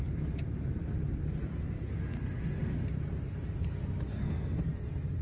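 Steady low rumble of a car's engine and tyres heard from inside the cabin while it drives along a street.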